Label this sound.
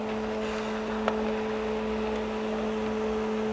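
modem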